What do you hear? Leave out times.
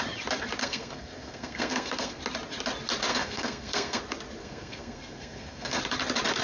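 A small pet bird rattling about in its wire cage while trying to get out: bursts of quick, sharp clicks and taps as it climbs, pecks and flutters against the metal bars and door, with short quiet pauses between bursts.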